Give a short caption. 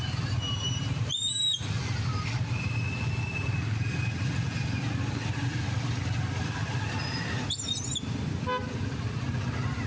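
Street traffic: a steady low engine rumble from motorcycles, tricycles and a bus, broken several times by very short high-pitched beeps.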